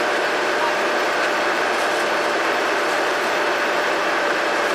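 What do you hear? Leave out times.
Double-decker bus engine running steadily under a constant whine, recorded on board.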